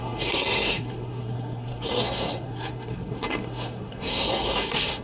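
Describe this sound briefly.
Cold naengmyeon noodles in broth slurped up in three long slurps.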